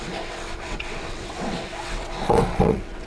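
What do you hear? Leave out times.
Steam iron sliding back and forth over a fabric circle, pressing from the right side to fuse the foam backing: faint, soft rubbing, with a faint steady hum underneath.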